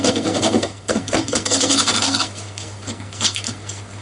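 Palette knife scraping thick dark oil paint onto a painting board, a gritty scratching in quick short strokes that thins out to faint scratches in the second half.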